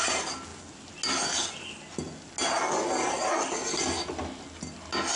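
A metal spoon stirring and scraping bubbling jaggery syrup in a steel kadai, knocking sharply against the pan four times. The jaggery is being boiled down toward a sticky syrup.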